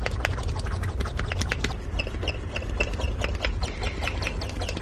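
Small brass blowlamp parts worked by hand: rapid, irregular metal clicks and scrapes, with a short squeaky tone about two seconds in, over a steady low hum.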